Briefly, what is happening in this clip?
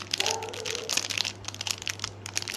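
Shiny plastic snack wrappers crinkling in irregular bursts as they are handled and turned over, with a steady low hum underneath.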